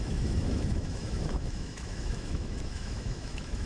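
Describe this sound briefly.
Wind buffeting an action-camera microphone: a steady, loud low rumble with no clear rhythm.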